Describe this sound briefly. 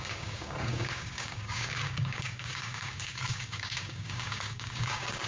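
Packaging being handled and opened by hand: a padded paper envelope and a plastic zip-lock bag, giving irregular crinkling and crackling.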